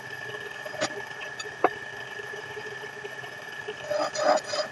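Belt-driven wood lathe running with a steady hum and whine, with a couple of light clicks. About three and a half seconds in, a hand turning tool starts scraping the spinning wooden blank in short bursts.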